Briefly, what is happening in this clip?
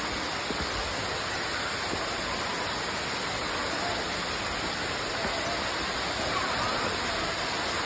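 Waterfall, water cascading down stepped rock ledges with a steady, even rush.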